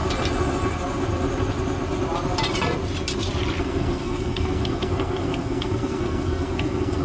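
Batter-coated coriander chops deep-frying in a large wok of oil, a steady bubbling over a constant low rumble. A perforated metal skimmer clinks and scrapes against the wok a few times, most around two and a half seconds in.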